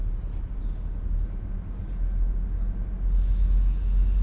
仙洞里, Zhongshan District, Keelung City - by the road
Traffic Sound, by the road, Vendors broadcast audio, Container transport zone
Keelung City, Taiwan, 2 August 2016